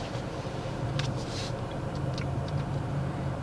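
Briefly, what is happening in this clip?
Car engine idling, heard inside the cabin as a steady low hum.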